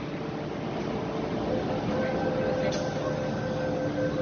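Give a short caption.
MTR M-Train electric multiple unit running into a station platform and slowing to a stop: a steady rumble with a level whine.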